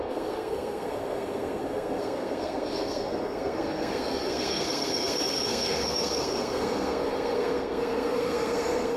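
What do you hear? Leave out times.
Milan Metro Line 2 'Tradizionali' train running.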